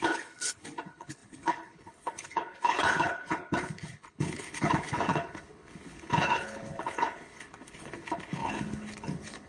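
Metal tongs scraping and knocking on a foil-lined sheet pan while roasted potatoes drop into a stainless steel pot, in clattering bursts every second or two with a metallic ring.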